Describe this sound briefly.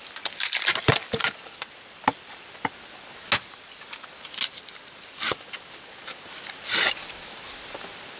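Dry wooden boards being pulled apart and dropped: irregular sharp knocks, cracks and clatters of wood on wood, some coming in quick bunches.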